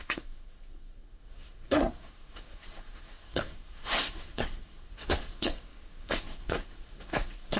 FX Footsteps Limping 01
feet, foley, foot, footstep, footsteps, shoe, step, steps, walk, walking